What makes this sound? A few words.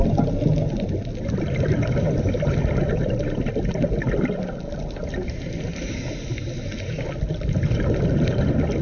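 underwater ambience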